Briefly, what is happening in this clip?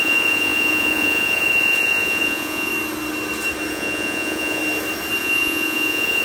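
Dyson DC01 upright vacuum cleaner running on plush carpet: a steady motor drone with a clear high whine and a lower hum. The lower hum wavers in pitch and the level swells and dips slightly as the vacuum is pushed back and forth over the pile.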